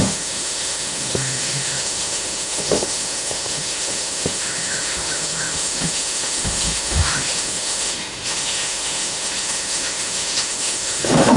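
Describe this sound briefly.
Kitchen faucet running into a sink while hands are washed.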